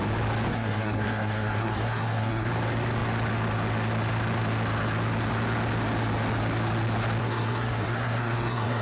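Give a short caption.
Towing motorboat's engine running steadily at speed.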